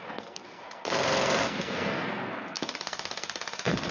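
Automatic gunfire: a loud burst about a second in that trails off into echo, then a rapid, even string of shots near the end.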